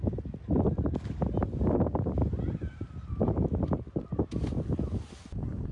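Wind buffeting the microphone in gusts, with snatches of people's voices, and a short burst of hiss a little past the middle.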